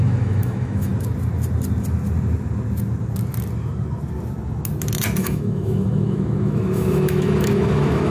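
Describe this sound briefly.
Scattered light metallic clicks and taps as an AC servo motor is handled and seated against an aluminium CNC frame plate, over a steady low hum.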